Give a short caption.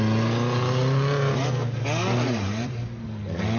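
Off-road competition 4x4's engine revving hard and unevenly as it is driven over a dirt course, its pitch climbing and falling repeatedly with short drops in level, with a voice over it.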